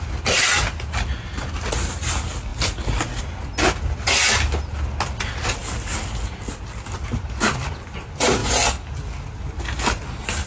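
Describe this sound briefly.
Steel mason's trowel scraping wet mortar, scooping it from the mortar pan and spreading it along the top of concrete blocks. A series of short scraping strokes.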